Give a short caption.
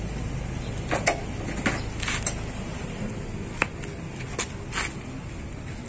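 Pliers and small metal parts on a small generator engine: scattered sharp metallic clicks and short scrapes at irregular intervals, some in quick pairs, as a spring is fitted to the engine.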